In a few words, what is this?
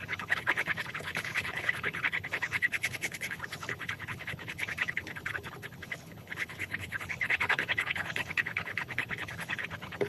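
paintbrush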